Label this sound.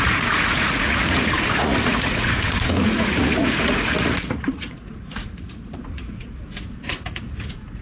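boiling water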